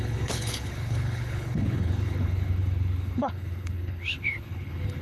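Steady low rumble with a sharp knock about half a second in. A trapped puppy gives two short whimpers, one rising quickly about three and a half seconds in and a higher, falling one just after four seconds.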